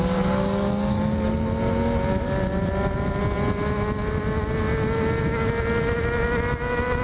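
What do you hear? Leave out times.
Yamaha XJ6's 600 cc inline-four through a de-baffled exhaust, pulling up through the gears while ridden.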